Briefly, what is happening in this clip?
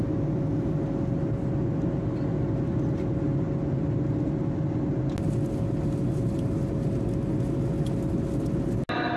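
Steady cabin noise of a jet airliner in flight.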